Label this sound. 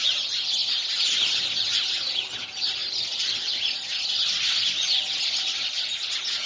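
birds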